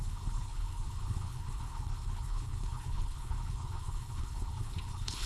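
Steady low hum with a faint even hiss: the background noise of the recording. A brief faint rustle comes near the end.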